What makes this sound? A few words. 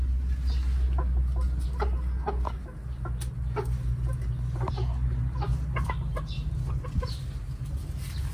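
chicken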